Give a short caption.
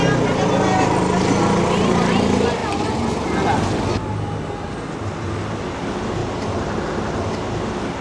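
Busy town street: many people talking and vehicles passing.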